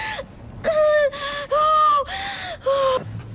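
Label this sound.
girl's voice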